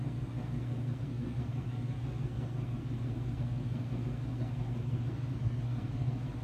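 Steady low hum with no change in pitch or level.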